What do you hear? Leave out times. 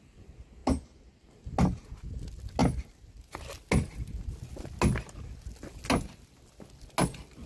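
Axe chopping into dry dead tree roots.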